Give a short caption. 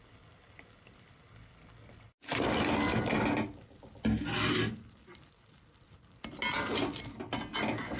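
Kitchen frying sounds: hot oil sizzling faintly around pastries in a wok, with a slotted spoon clinking now and then.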